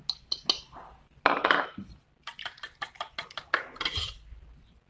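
A metal spoon tapping and scraping grated carrot out of a glass bowl into a stainless-steel pot, then clinking against the pot while stirring beaten eggs. There are many quick taps, with a longer scrape about one and a half seconds in and another near the four-second mark.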